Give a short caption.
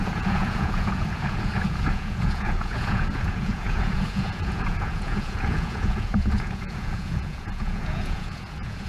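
Whitewater rushing and splashing close around a kayak running a rapid, with low buffeting rumble on the microphone.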